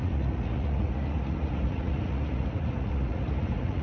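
Steady low rumble of engine and road noise inside a vehicle's cab at highway speed, with a faint steady high whine.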